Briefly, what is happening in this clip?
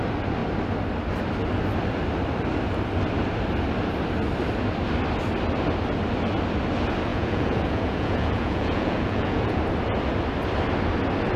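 Steady outdoor noise of wind on the microphone mixed with city traffic, with no distinct events.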